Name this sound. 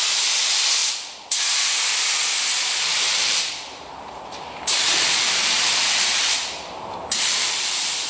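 spray gun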